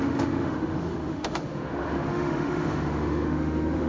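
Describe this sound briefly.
Diesel engine of a Mercedes Actros truck running under way, heard from inside the cab, with a steady low note.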